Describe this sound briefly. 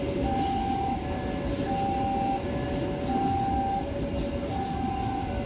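Train of empty flat wagons rolling past on the rails, a steady rumble of wheels and running gear. Over it a two-note warning signal keeps sounding.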